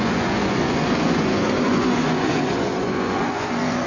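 Quarter midget race cars' small single-cylinder four-stroke engines running flat out as the cars go past. Several engines are heard at once, their pitches shifting.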